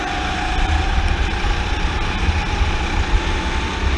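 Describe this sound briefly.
Rental go-kart's Honda four-stroke single-cylinder engine running under throttle, its pitch rising slowly as the kart accelerates, with heavy wind rumble on the onboard microphone.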